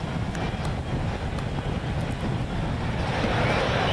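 Steady low outdoor rumble with no speech, the ambient sound of a large open-air scene. A faint high tone comes in near the end.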